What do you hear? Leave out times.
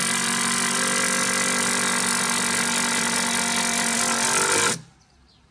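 Cordless drill running steadily under load as it drives a screw into the wooden boards of a raised garden bed.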